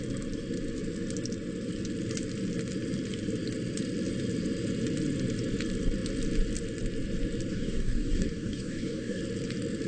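Meat patties frying in hot oil in a skillet on a propane camp stove: crackling sizzle with many small pops and spits, over a steady low roar. The sound swells louder between about five and a half and seven and a half seconds in.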